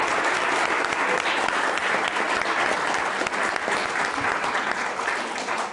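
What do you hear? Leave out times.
Audience applauding after a speaker finishes. A dense patter of many hands clapping starts at once and holds steady.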